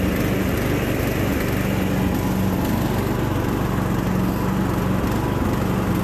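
Single-cylinder 15 hp Briggs & Stratton engine of a Sears Craftsman hydrostatic riding mower running steadily as the mower drives across grass.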